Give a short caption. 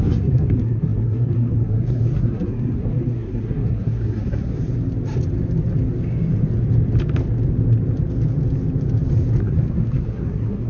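Steady low rumble of a car's engine and tyres on the road, heard from inside the cabin while driving, with a few faint ticks.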